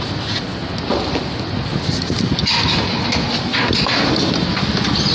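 Small river ferry boat under way: a low steady rumble with a few scattered light knocks and clicks from around the boat.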